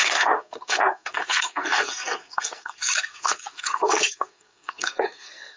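Paper rustling and crackling as a large picture book's pages are handled and turned, in a string of short irregular crinkles and clicks.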